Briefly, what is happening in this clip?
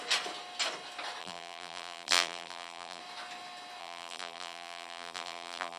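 Irregular knocks, clicks and rattles over a steady high hum.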